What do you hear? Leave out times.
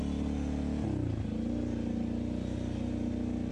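Kawasaki KFX 700 ATV's V-twin engine running under way.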